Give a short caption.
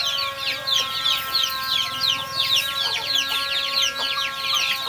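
A flock of young chickens peeping and cheeping constantly while they feed, many short high chirps overlapping.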